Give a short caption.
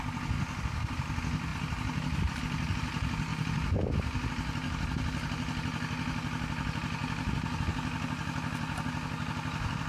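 Steady hum of a small engine running at idle, with a few splashes and thuds in shallow mud and water.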